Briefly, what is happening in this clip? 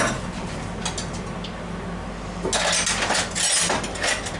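Kitchen cutlery and dishes clattering and knocking together.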